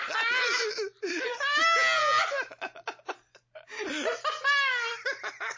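People laughing hard, with a short lull of gasping breaths a little past the middle.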